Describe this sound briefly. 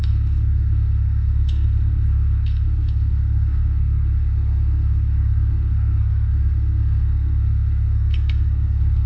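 Steady low hum in a work space.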